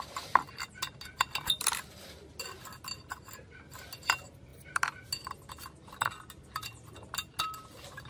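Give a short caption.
Irregular light metal clinks and taps of steel pushrods and a screwdriver against a small four-stroke engine's cylinder head during hand disassembly.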